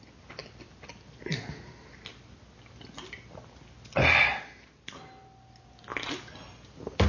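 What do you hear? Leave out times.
A man drinking soda from an aluminium can: sips, swallows and wet mouth noises.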